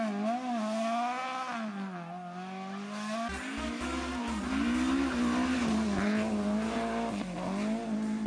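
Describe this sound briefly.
Rally car engine revving hard, its pitch climbing and dropping over and over as the car accelerates, changes gear and lifts off through corners.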